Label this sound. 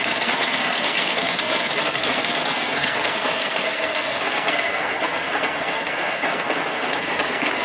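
milling machine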